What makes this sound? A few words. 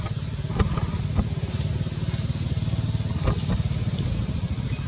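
engine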